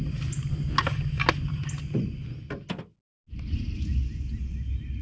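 A wooden boat paddle being handled, knocking lightly against the jon boat several times over a steady low hum. The sound cuts out completely for a moment about three seconds in, then steady outdoor background resumes.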